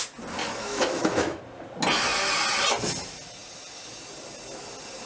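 Automatic tool changer of a Daewoo DHC 400 horizontal machining centre swapping a tool in the spindle: sharp mechanical clunks and clicks, a loud hiss of compressed air for about a second, another clunk, then a quieter machine hum.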